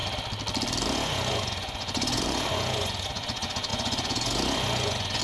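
Honda TMX155 single-cylinder pushrod four-stroke engine running and being revved up and back down several times. No valve-train ticking (lagitik) is heard after the new rocker arm and push rod and the valve clearance adjustment.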